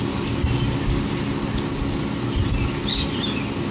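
Wind buffeting the microphone in a low, uneven rumble, with a few faint bird chirps about three seconds in.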